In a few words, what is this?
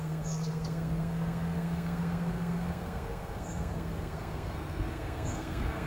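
diesel locomotive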